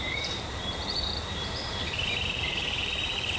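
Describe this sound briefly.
Rainforest ambience: a steady rush of falling water under constant high-pitched insect trilling.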